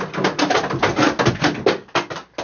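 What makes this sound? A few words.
falling objects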